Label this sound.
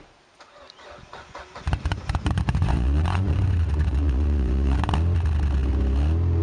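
car engine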